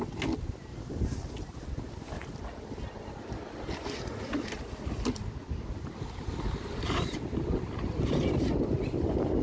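Wind rumbling on the microphone, with several short knocks spread through it as a large wooden board is worked loose from a clapboard wall.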